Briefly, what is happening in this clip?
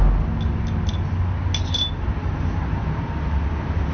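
Small pieces of tool steel clinking against a stainless steel tube and a steel block as they are loaded into the tube.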